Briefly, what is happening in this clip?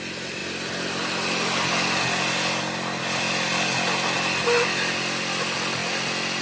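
Manual portable band sawmill's engine running steadily while the band blade saws boards from a hemlock cant.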